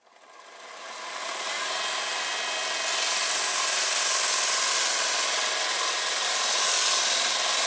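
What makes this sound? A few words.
sander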